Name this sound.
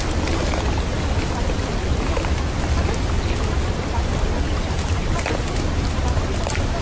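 rain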